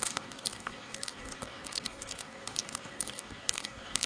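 ASMR mouth sounds: an irregular string of short, sharp lip smacks and mouth clicks, several a second.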